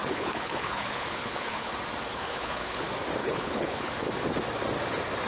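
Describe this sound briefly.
Motorcycle riding over a cobblestone street: steady engine and road noise.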